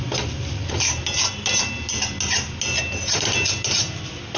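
Metal spatula scraping and clicking against a metal kadhai while stirring spices into roasted gram flour: repeated quick strokes, busier from about a second in.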